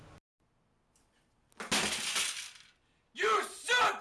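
A sudden loud crash about two seconds in, lasting about a second, then a young man yelling in several loud bursts near the end.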